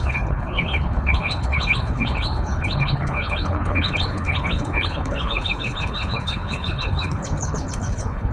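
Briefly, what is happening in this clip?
Backyard songbirds singing.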